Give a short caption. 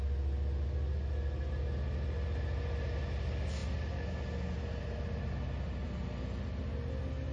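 Long Island Rail Road diesel push-pull train with bilevel coaches moving slowly through the station, its DM30AC locomotive's diesel engine giving a loud, steady low rumble.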